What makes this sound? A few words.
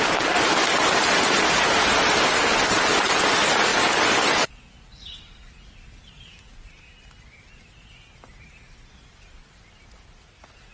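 rain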